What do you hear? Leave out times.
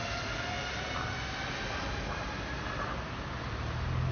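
Yui Rail monorail train pulling out of the station.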